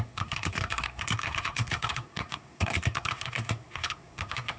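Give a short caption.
Typing on a KBDFans 60% wooden-case mechanical keyboard with Gateron Yellow linear switches mounted without a plate: fast, continuous keystrokes with a few short pauses.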